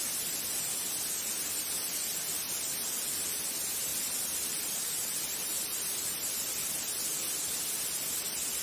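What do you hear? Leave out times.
A thin waterfall splashing steadily into a pool: a continuous, even hiss of falling water that does not change.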